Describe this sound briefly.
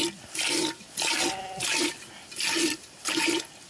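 A goat being milked by hand into an aluminium pot.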